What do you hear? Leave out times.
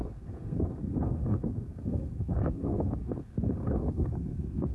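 Low, muffled rumble of wind and road noise from a moving car, rising and falling unevenly.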